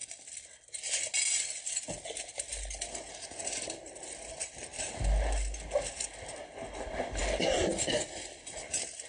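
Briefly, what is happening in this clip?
Gold-toned silver jewellery clinking and jingling irregularly as bangles and chains are handled and moved about, with a few dull knocks.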